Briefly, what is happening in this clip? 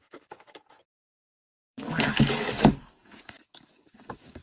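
Snap-off utility knife blade scraping and cutting through the paper and glued spine of a book, a stream of faint short scratchy clicks.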